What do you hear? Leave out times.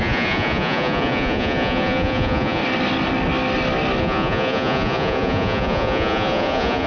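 Boeing 757 twin turbofan engines spooling up to takeoff thrust.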